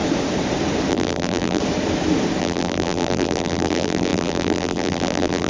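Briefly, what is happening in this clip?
Small forest stream pouring over rocks in a short cascade into a pool: a steady, unbroken rush of water, fullest in the low-middle range.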